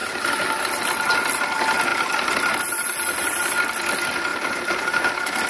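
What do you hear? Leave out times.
Spinning reel working as a hooked Spanish mackerel is fought on a light jigging rod.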